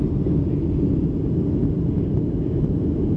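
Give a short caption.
Cabin noise of a Boeing 737 climbing after takeoff, heard from a window seat. The engines and airflow make a steady, loud, low noise that holds even throughout.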